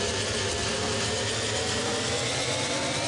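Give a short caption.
Sustained drone closing a post-punk record: a steady, engine-like hum with several held tones under a noisy wash, one tone slowly rising in pitch.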